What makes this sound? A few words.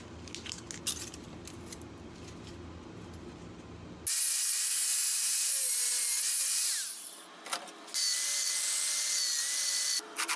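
power tool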